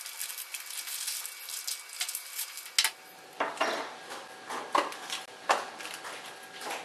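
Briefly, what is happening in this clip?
Toy packaging being handled: a cardboard box and a clear plastic bag crinkling and rustling, with many small clicks and crackles.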